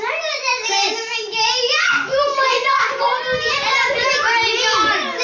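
Young children's high-pitched voices chattering and calling out as they play, with no clear words.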